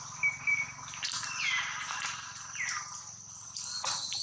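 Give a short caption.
Forest ambience: many short, downward-sliding bird chirps over a steady high-pitched buzz, with scattered light clicks.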